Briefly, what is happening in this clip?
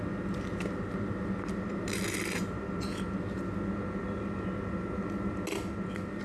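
Plastic squeeze bottle of stone-ground mustard being squeezed into a ceramic bowl.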